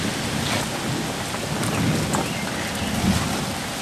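Steady rain falling, with a low rumble of thunder from a passing thunderstorm.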